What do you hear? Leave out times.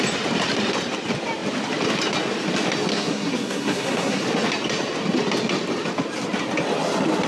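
Passenger coaches rolling past close by: a steady rumble of steel wheels on rail with sharp, irregular clicks as the wheels pass over the rail joints.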